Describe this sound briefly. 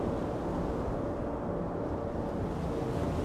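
Steady wind and open-sea wash with a low rumble and a faint hum underneath, a ship-at-sea ambience.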